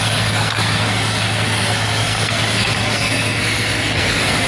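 Caterpillar 966H wheel loader's diesel engine idling steadily, heard from inside the cab, with a few short sharp clicks, the loudest under a second in.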